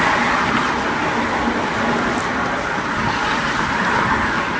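Steady hiss of city road traffic, even and unbroken.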